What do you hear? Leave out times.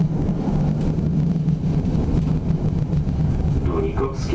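SGP E1 tram running on its rails, heard from the cab: a steady low hum and rumble of the running gear.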